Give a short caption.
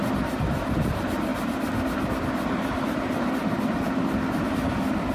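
Green colour pencil scratching on drawing paper as a leaf and stem are shaded in, over a steady low hum, with a few faint clicks.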